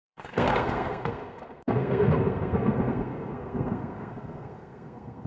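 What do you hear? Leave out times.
Thunder-like rumbling. A fading rumble cuts off abruptly to silence.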